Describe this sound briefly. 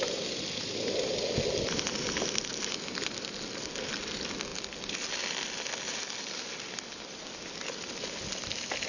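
Tofu frying in oil in a Trangia frying pan: a steady crackling sizzle, with a spatula scraping the pan as the pieces are turned.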